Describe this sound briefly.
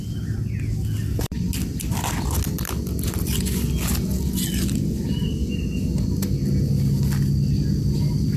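Crunching of dry leaves and soil and the scrape of a knife as a termite mushroom is dug out by hand.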